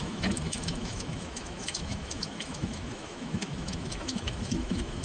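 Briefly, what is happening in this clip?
A clear stirring rod clicking and scraping against a small glass bowl as a thick mask paste is stirred.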